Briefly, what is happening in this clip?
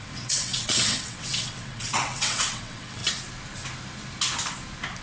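Leafy stems and greenery being handled: a few short crisp rustles and clicks.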